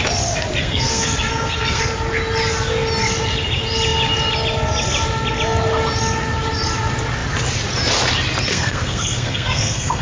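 Outdoor rural ambience with a bird repeating a short high call over and over, and a single sharp knock about seven and a half seconds in.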